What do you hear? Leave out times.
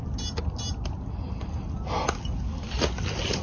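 Footsteps crunching and snapping through dry brambles, twigs and dead undergrowth, with scattered crackles over a low steady rumble.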